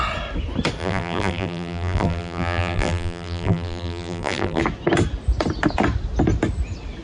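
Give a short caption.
Water splashing in a small spring pool as hands scoop at it.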